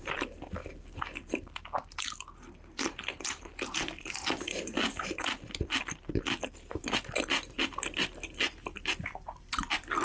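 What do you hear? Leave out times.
Close-miked eating of roast chicken: steady wet chewing and biting with irregular crunches and crackles, mixed with the meat being torn apart by gloved hands.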